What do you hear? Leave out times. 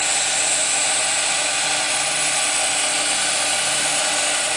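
CNC router spindle running steadily with its engraving bit cutting a line design into glass: a constant whine with a hiss of the bit grinding the glass.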